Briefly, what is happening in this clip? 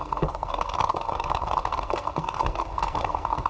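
Paintball markers firing.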